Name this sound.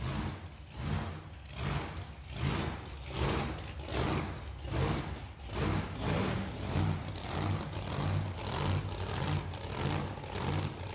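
car engine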